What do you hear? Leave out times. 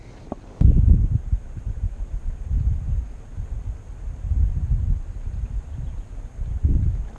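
Wind buffeting the microphone in repeated low rumbles.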